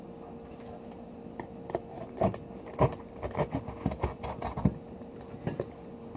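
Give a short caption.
Knife blade scraping and clicking against the shell of a jumbo pearl oyster as it is worked into the edge to pry the valves apart: a run of irregular scrapes and clicks, ending in one sharp, loud click.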